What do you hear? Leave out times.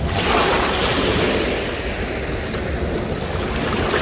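Small waves breaking and washing over a shingle beach.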